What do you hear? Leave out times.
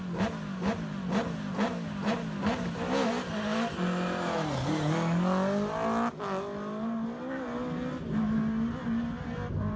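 Turbocharged rally car engines, among them a Ford Escort RS Cosworth and a Skoda Fabia R5, revving at a stage start.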